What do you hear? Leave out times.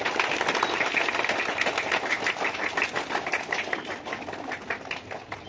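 A crowd of children and adults clapping as a flag is unfurled.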